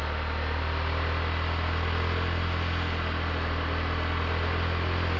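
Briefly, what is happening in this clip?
Honda Click i scooter's small single-cylinder engine running under way.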